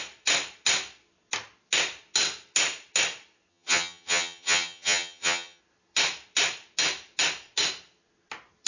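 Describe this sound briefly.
Hand hammer striking the head of a cut nail set in a drilled steel plate in a bench vise.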